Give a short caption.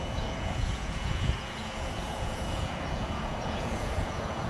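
Steady low rumble of outdoor city street ambience.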